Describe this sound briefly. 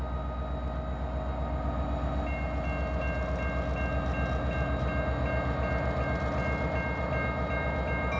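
Norfolk Southern EMD SD60 diesel locomotive passing at close range with a tank-car train, its engine running with a steady low drone. It sounds its air horn in four blasts.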